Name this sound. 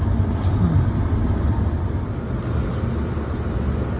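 ladder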